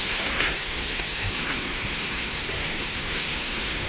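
A steady hiss of background noise, with a few faint crackles of dry conifer needles and litter as a bolete mushroom is worked loose from the forest floor.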